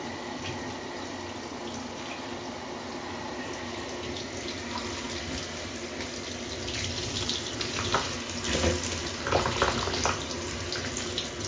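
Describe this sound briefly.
Water running from a handheld shower head onto a dog's wet coat in a bathtub.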